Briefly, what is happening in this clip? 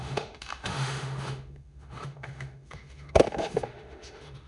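Scissors snipping at the base of a Phalaenopsis orchid leaf, with the rustle and rubbing of the leaves being handled.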